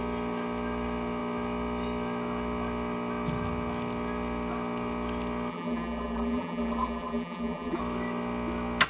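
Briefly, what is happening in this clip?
Rancilio Silvia espresso machine's vibratory pump humming steadily as it pulls an espresso shot.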